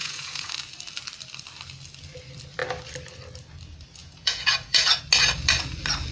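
Hot oil with tempered mustard and cumin seeds sizzling as it is poured into cold buttermilk, the hiss dying away about half a second in. Then a spoon stirring in the bowl, and a quick run of sharp clinks and knocks of the spoon and pan against the bowl, the loudest sounds.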